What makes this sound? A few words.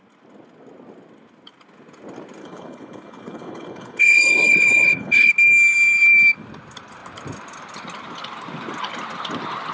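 steam locomotive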